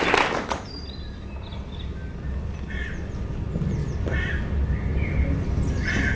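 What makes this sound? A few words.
applause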